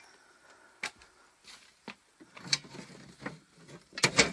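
Knocks and clinks of objects being handled while rummaging: a metal clink ringing out at the start, single sharp taps about a second apart, then a quick cluster of loud knocks and rattles near the end.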